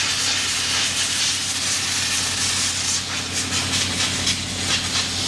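Compressed air hissing steadily from a blow gun as it blows dust out of a motorcycle air-filter screen, over a steady low hum.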